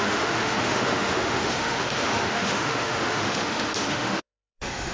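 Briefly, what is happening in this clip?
Heavy rain pouring steadily: a dense hiss of rain on surfaces, with a few faint sharp drop taps.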